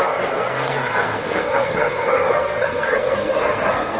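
RC model jet in flight, its engine heard from a distance as a steady, fairly faint sound.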